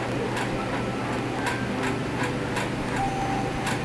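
Long fingernails tapping and clicking on tarot cards laid on a table: sharp, irregular clicks roughly every half second.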